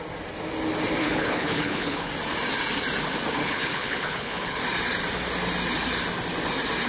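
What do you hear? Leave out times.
Passenger train hauled by a Siemens electric locomotive running past at speed.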